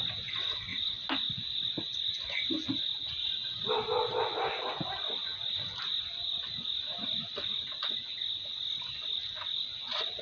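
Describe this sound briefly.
Insects chirring as a steady high-pitched drone.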